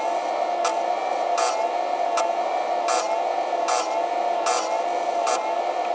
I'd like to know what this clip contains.
Sound effects > Objects / House appliances
A computer hard disk drive failing. It makes clicking, grinding, and whirring sounds. Recorded in 2010. I do not recall what microphone or recorder I used.
computer, whirring, mechanical, hard-drive, motor, hardware